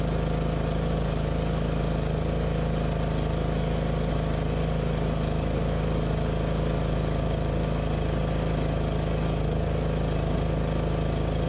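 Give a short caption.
John Deere LA105 lawn tractor's Briggs & Stratton single-cylinder engine running on a newly fitted ignition coil.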